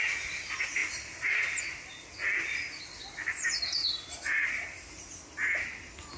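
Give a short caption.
Birds calling.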